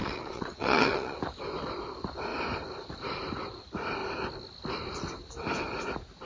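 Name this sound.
breathing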